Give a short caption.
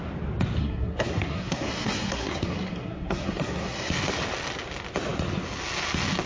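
Fireworks display: a continuous run of shell launches and aerial bursts, heard as sharp bangs coming one after another.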